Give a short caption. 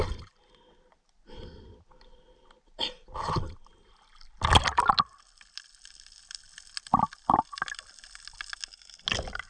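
Water gurgling and sloshing close around a camera held in the water, with irregular louder surges and many scattered sharp clicks.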